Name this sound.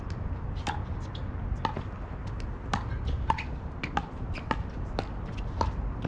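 pickleball paddle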